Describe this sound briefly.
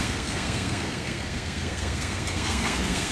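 Freight trains rolling past. A train of tank wagons clatters by on the far track with its wheels clicking over the rails.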